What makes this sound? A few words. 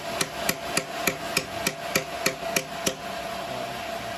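hammer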